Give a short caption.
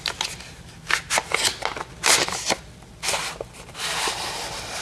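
Stiff cardboard mailer being torn open by hand: rasping stretches of paperboard tearing, mixed with sharp clicks and taps of the mailer being handled.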